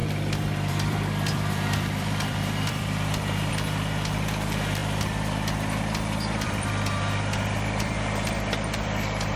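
Kubota compact tractor's diesel engine running at a steady speed as it drives by, with a faint regular ticking over the engine note.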